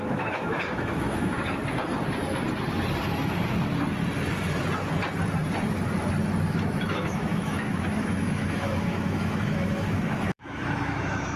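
Heavy diesel earthmoving machinery running steadily, a loud low rumble with a few clanks. The sound drops out for an instant near the end.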